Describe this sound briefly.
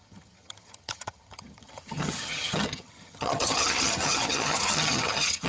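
Loud rustling and scraping right against the microphone, likely from the camera being handled with its lens covered.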